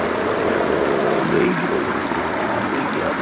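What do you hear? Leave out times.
Mountain stream water rushing and trickling among rocks.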